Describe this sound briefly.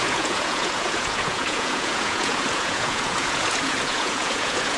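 Steady rush of water pouring and flowing at a waterfall, even and unbroken.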